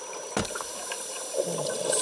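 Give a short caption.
Scuba diver breathing through a regulator underwater.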